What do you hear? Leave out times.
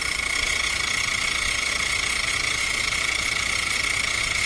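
Face milling on a CNC-converted benchtop milling machine: a 2.5-inch face mill with 45-degree inserts cuts aluminium stock about 20 thousandths deep at about 25 inches a minute. The cut gives a steady hiss with a steady high whine over it.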